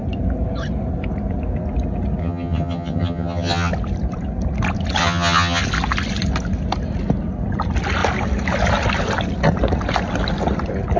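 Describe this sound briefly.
Hands sloshing and splashing in shallow muddy water while groping for catfish, with a few sharper splashes at irregular moments over a steady low rumble.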